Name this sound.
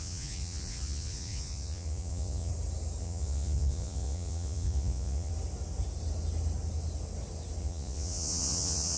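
cicada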